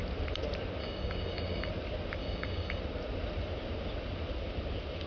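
Wind buffeting the camera's microphone as a steady low rumble, with a few sharp ticks scattered through, the loudest just under half a second in.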